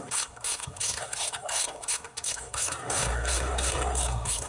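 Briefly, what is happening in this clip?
Hand socket ratchet clicking in fast, even runs as it turns a fastener on a new truck upper control arm, with two short pauses.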